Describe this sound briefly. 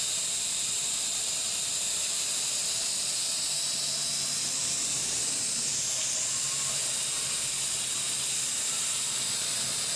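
Small RC quadcopter's motors and propellers whirring in flight: a loud, steady high-pitched whine and hiss whose pitch wavers a little now and then.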